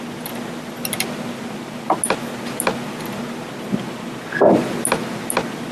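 Computer mouse buttons clicking several times, often in quick pairs, with a duller, louder thump about three quarters of the way through over a faint steady hum.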